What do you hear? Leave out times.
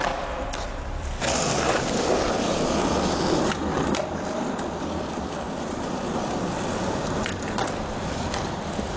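Skateboard wheels rolling over rough asphalt and concrete, a steady grinding rumble, with scattered sharp clacks of the board hitting the ground.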